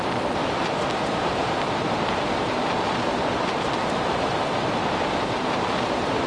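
Steady hiss of background noise, even and unchanging, with no distinct sound standing out.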